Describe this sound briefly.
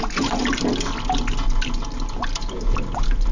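Water trickling and dripping.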